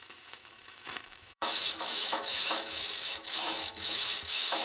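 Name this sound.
chain hoist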